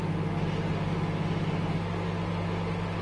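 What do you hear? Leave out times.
Dial-controlled microwave oven running with a steady hum.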